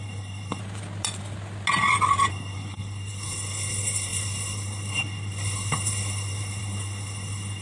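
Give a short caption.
Spatula clinking and scraping against a frying pan: a scattered handful of short sharp clinks.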